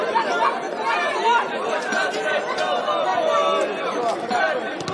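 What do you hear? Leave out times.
Babble of several voices talking over one another, the ambient chatter of people at a football match, with a few faint knocks among it.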